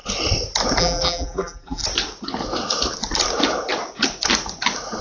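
Irregular crunching and crackling of dry leaves and twigs underfoot, with a sharp snap about two seconds in and another about three and a half seconds in.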